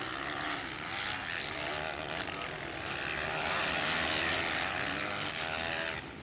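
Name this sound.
motorcycle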